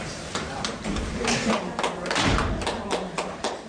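Scattered hand claps, starting about one and a half seconds in and quickening to several a second near the end, over a murmur of voices in a hall.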